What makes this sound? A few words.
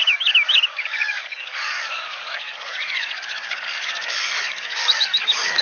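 frog chorus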